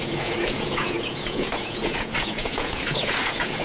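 Birds chirping in the background, a steady scatter of short, quick calls, with a faint lower cooing note in the first second.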